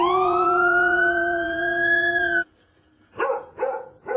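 A long, loud wail gliding down and then slowly up in pitch over a steady lower tone, which cuts off suddenly after about two and a half seconds. Then a beagle barks three times, about half a second apart.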